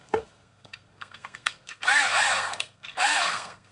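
Black+Decker BDCD8 7.2-volt cordless drill run briefly off the trigger in two short bursts about a second apart, the motor's pitch rising as it spins up and falling as it winds down. A sharp click and a few light handling ticks come before them.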